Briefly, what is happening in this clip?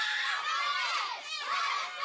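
A class of young children yelling together as loud as they can while throwing taekwondo front kicks.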